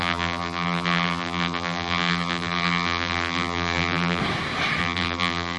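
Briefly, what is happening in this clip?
Container wagons of a long freight train rolling past over the rails: a steady rumble of wheels on track.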